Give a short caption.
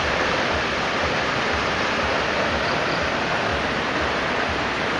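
River water rushing over rocks and small falls in a canyon: a steady, even rush, with a few faint, brief high chirps over it.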